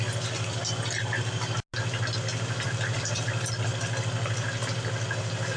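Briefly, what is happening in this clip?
Coconut-milk stew simmering in an aluminium wok on a gas burner: faint bubbling with many small pops and ticks over a steady low hum.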